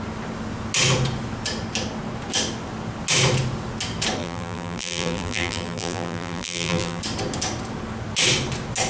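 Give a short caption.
Click-type torque wrench working the jack bolts on the seal head of a K-Series waterjet pump.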